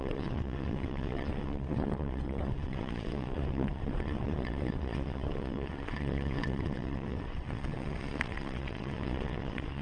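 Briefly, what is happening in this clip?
Steady wind rush on an action camera's microphone, mixed with the rumble of a mountain bike's tyres rolling over a dirt trail.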